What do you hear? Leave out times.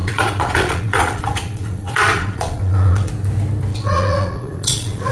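Small clicks and taps of hard plastic parts being handled and worked on a toy RC vehicle's wheeled chassis.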